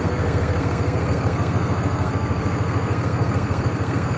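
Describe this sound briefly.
Cummins diesel engine idling steadily, with an even, rapid run of firing pulses.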